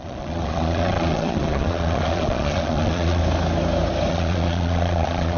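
Helicopter running on the ground, its engine and rotor making a loud, steady noise. The noise comes in sharply just after the start and reaches full level within about a second.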